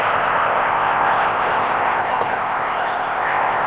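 Steady, even hiss-like noise from an old fight film's soundtrack, with no voices in it.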